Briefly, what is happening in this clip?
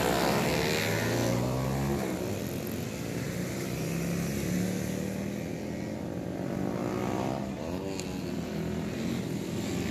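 Race motorcycle engines accelerating away one after another, their pitch rising again and again.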